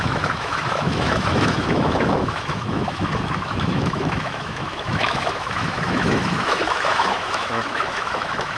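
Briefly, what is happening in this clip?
Water rushing and splashing along the hull of a Hobie Adventure Island sailing kayak under sail, with wind buffeting the microphone. The noise swells and eases over the stretch without stopping.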